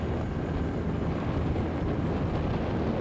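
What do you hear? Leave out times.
ATV engine running at a steady cruising speed along a dirt trail, a constant low drone under a haze of tyre and wind noise.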